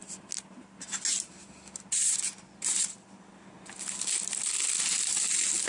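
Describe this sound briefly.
A kitchen knife cutting through a crisp, flaky puff pastry pie crust, which crackles and crunches.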